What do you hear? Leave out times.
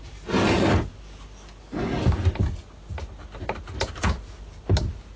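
Hands and small tools working on a Makita chainsaw's casing as it is taken apart: scattered clicks and taps with a few short rubbing scrapes, over a faint steady low hum.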